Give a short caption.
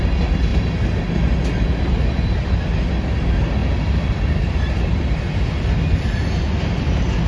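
Freight train's tank cars and covered hopper cars rolling slowly past, a steady low rumble of wheels on rail.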